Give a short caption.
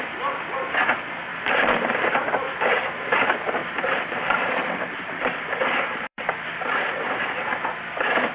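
Drain inspection camera on a push rod knocking and scraping inside a drain pipe as it is fed along, a run of irregular clicks and knocks.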